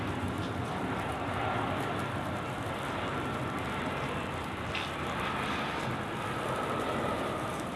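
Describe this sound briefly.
Fire burning across a tabletop model village on cotton-wool snow: a steady crackling rush of flames, with a few sharp pops now and then.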